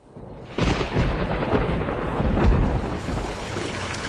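Thunder rumbling in a rainstorm, breaking in suddenly about a second in and loudest near the middle, over steady falling rain that carries on as the rumble fades.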